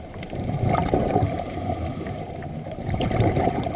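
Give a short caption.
Underwater scuba breathing through a regulator.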